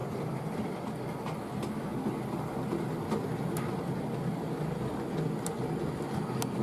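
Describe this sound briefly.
OO gauge Hornby model train running on sectional track: a steady electric motor and gear hum with irregular small clicks from the wheels over rail joints and points.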